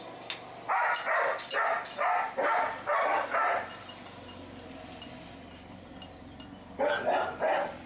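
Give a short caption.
A dog barking in three bouts.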